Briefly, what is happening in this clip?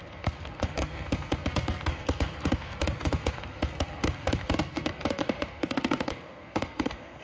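Fireworks going off in quick succession.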